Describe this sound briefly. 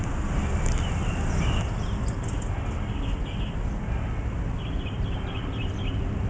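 Small birds chirping again and again over a steady low rumble.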